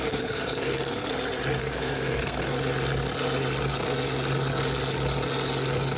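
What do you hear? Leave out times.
3D-printed GM LS3 model engine turned over by its small PWM-controlled electric motor, the plastic crank, pistons and valve train running with a steady mechanical whir.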